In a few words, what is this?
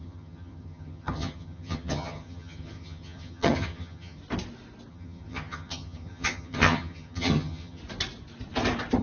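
cabinet door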